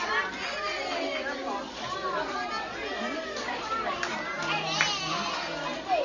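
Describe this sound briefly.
Many young children chattering and calling out at once, their voices overlapping.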